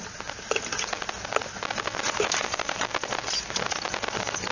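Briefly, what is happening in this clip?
Safari vehicle driving on a dirt track: a dense, irregular crackle of small clicks and ticks from gravel under the tyres and the rattling body, over a faint low engine rumble.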